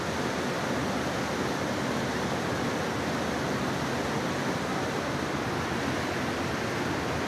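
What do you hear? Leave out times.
Waterfall pouring into a rock pool: a steady rush of falling water.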